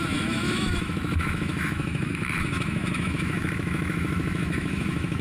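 Motocross bike engine running steadily at a low, even speed, with a thud about one and a half seconds in and a brief clatter about two and a half seconds in.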